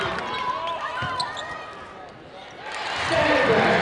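Live basketball court sound in an arena: sneakers squeaking on the hardwood and a ball thudding, then crowd voices swelling loudly about three seconds in.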